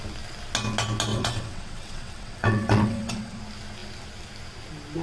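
Onions, green chillies and curry leaves frying in oil in an iron kadai, sizzling while a perforated metal ladle stirs and scrapes them. The ladle clinks against the pan four times in quick succession about a second in, then strikes it with a louder ringing knock at about three seconds.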